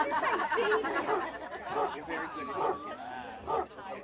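People talking and chattering, with no clear words standing out.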